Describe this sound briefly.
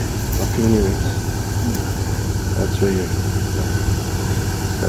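Distant Ford four-wheel drive's engine running low and steady as the vehicle crawls slowly up a rutted clay track.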